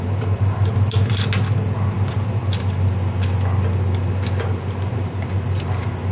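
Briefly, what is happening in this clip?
A few small metallic clicks and taps as rocker arm parts are fitted by hand onto a Ford 302 V8's cylinder head.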